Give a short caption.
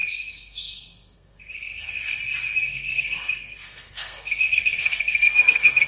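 European goldfinch chicks begging.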